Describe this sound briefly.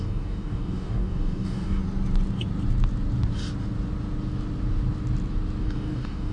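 Tuned VW Golf TDI turbodiesel engine pulling hard under load, heard from inside the cabin over tyre and road noise.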